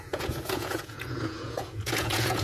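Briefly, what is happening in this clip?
Plastic MRE ration pouches being handled, with irregular crinkling and rustling.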